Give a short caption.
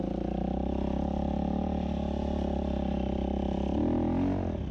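KTM enduro motorcycle engine running as the bike is ridden over a rough dirt trail, its revs rising and falling with the throttle.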